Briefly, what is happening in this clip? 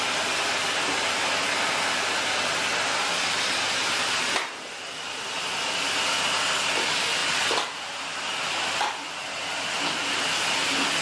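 Henry vacuum cleaner running steadily with an even rushing noise. Its level dips briefly several times, each dip with a small click.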